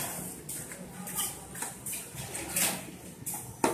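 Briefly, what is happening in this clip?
Scattered sharp knocks and clatter of hand work in a busy food workroom, over faint background voices.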